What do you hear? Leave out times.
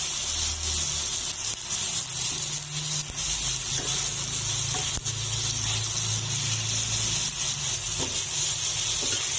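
Eggplant, onion and tomato frying in oil on a flat tawa griddle: a steady sizzle with occasional small crackles.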